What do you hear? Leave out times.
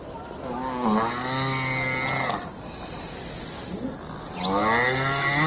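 Male tortoise mating calls.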